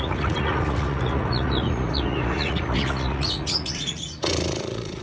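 Birds chirping repeatedly in short high calls over a steady low hum, then a sudden rush of noise about four seconds in that fades away.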